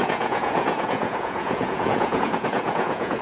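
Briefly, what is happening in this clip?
Twin ALCO WDG3A diesel locomotives passing at speed, their turbocharged engines running loud with a deep rumble and a steady whine.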